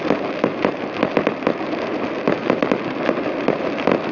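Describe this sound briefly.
Fireworks display going off without pause.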